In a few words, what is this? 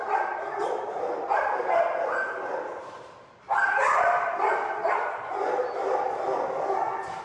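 dogs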